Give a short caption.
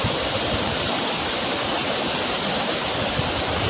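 Fast, shallow river rushing over rocky rapids: a steady wash of white-water noise.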